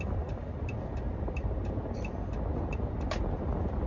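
A vehicle driving in traffic, heard from inside the cab as a steady low road rumble, with a turn-signal indicator ticking about three times a second. A single sharper click comes about three seconds in.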